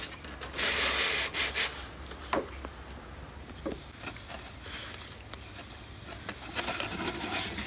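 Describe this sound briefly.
Cardboard shipping box being handled and opened.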